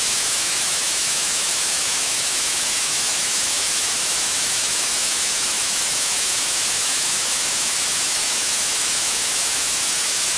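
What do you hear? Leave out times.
Steady static hiss with nothing else to be heard: the sound track of the VHS transfer has dropped out to noise.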